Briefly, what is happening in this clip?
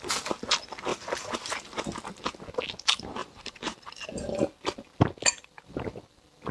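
Close-miked eating sounds.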